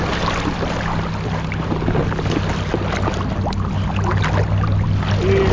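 A small motor's steady low hum runs throughout, with light splashing and sloshing of water underneath.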